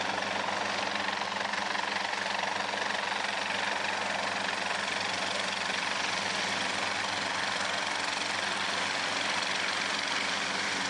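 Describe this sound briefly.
Helicopter engine and rotor running steadily.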